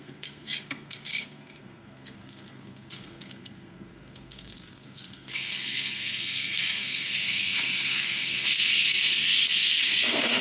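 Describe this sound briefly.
Kitchen prep: a knife cutting into potatoes with small scattered clicks.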